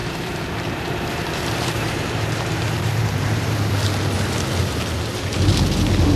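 A vintage 1920s open touring car's engine running as it drives along a dirt road, a steady low hum that slowly grows louder. About five and a half seconds in it turns louder and deeper, as if heard from on board.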